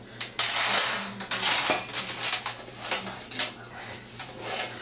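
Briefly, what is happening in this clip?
Fingers rubbing oil over the bottom and sides of a metal cake pan: a continuous scratchy rubbing, broken by small knocks and clicks as the pan is shifted and tilted on a wooden table.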